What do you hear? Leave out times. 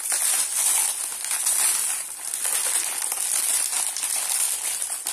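Newspaper wrapping and clear plastic pouches crinkling and rustling in irregular handfuls as a parcel is unwrapped by hand.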